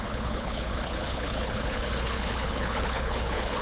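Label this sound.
truck engine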